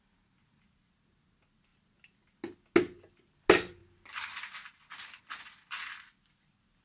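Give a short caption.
Small hammer tapping hobnails into the leather sole of a boot: two groups of three sharp metal-on-metal strikes with a short ring.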